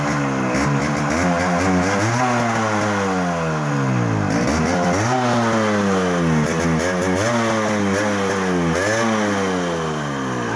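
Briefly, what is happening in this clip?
Yamaha RX100's two-stroke single-cylinder engine on a rusted, stripped-down bike.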